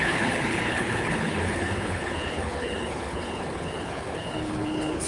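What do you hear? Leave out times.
Sydney Trains OSCAR (H-set) double-deck electric train pulling out and running past.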